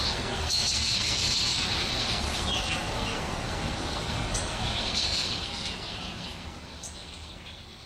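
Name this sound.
birds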